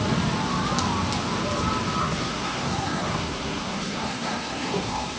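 Steady thunderstorm rain falling, with a few sharp ticks of drops landing close by.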